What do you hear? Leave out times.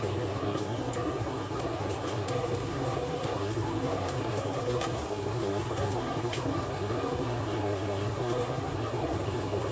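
A straight razor's blade being rubbed in circles on a wet, very fine Hatahoshi whetstone in its gray slurry, a steady wet grinding scrape.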